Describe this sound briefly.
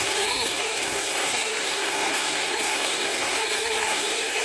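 Electric mixer running at a steady speed, its beaters whipping egg whites in a glass bowl, which are nearly at stiff peaks.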